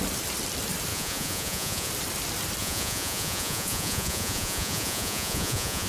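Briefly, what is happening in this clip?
Steady rain with low rolling thunder.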